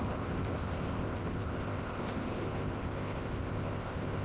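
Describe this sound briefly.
Steady, loud rushing noise with a low hum from commercial kitchen equipment, the burner under the steaming pot and the ventilation, with a few faint light clicks from a wooden paddle stirring cheese curd in an aluminium bowl.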